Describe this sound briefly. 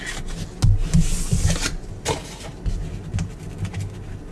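Trading cards being handled and set down: several light knocks and taps with brief rustling of card stock.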